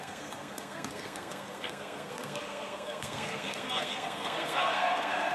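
Futsal ball being dribbled and kicked on an indoor hard court: several sharp thuds over a background of players' voices and shouts, which grow louder near the end as a shot is taken at goal.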